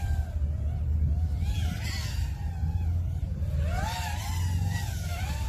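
Racing quadcopter's four DYS Sun-Fun 2306 1750kV brushless motors on a 6S pack whining in flight, the pitch rising and falling again and again with throttle. A steady low rumble runs underneath.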